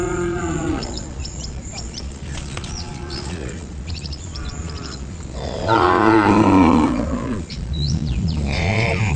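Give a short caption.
Cattle mooing over and over, about a dozen calls of different pitch and length.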